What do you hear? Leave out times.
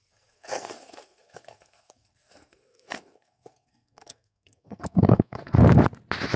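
Scattered crackles and rustles of leaves and twigs.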